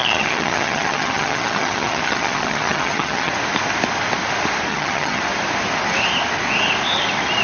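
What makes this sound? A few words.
bird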